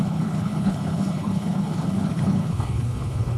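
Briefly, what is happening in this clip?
Gelato dispensing machine running with a steady motor hum as it extrudes gelato onto a waffle.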